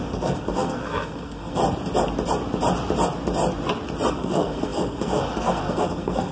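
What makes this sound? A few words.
pencil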